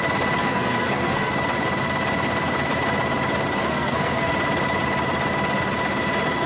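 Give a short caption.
Steady engine noise of an aircraft heard from on board, with a constant high whine over an even hiss.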